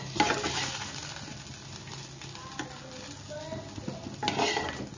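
A spoon scrapes fried onions and green chillies out of a hot pan onto a steel plate. The scraping comes in two bouts, one at the start and one near the end, with a low sizzle in between.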